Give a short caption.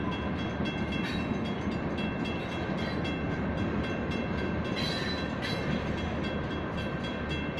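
Freight train of tank cars rolling through a grade crossing, wheels rumbling steadily on the rails. Over it, the crossing's WCH mechanical bells ring with rapid, even strokes.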